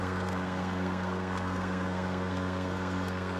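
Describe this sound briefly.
Ryobi 40V brushless battery-powered self-propelled lawn mower running with its blade spinning and its drive engaged. It makes a steady low hum with an even hiss of air over it, holding level throughout.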